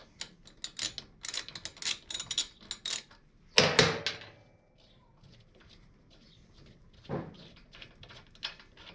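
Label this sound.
ratchet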